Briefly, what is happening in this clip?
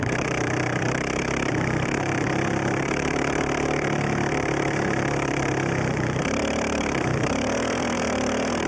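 Honda TRX700XX sport ATV's single-cylinder four-stroke engine, fitted with an FMF exhaust header, running hard on the trail, its pitch rising and falling as the rider shifts and rolls on and off the throttle.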